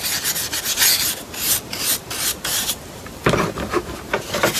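Bristle brush scrubbing paste wax onto a painted wooden spoon in repeated short, scratchy strokes, with a brief sharper knock about three seconds in as the brush is dipped into the metal wax tin.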